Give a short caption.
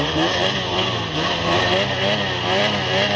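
Snowmobile engine running under way, its pitch rising and falling again and again as the throttle is worked through deep snow.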